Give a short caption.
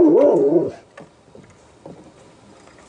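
Bernese Mountain Dog puppy vocalizing in rough play.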